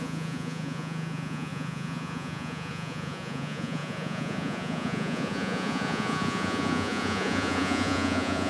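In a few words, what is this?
motor vehicle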